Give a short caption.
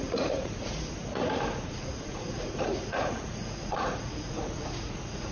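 A handful of short, separate knocks and clicks as storage boxes and their lids are handled and set down.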